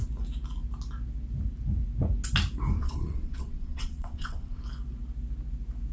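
Close mouth sounds of a man eating: chewing and sipping a drink from a glass mug, heard as irregular wet clicks and smacks.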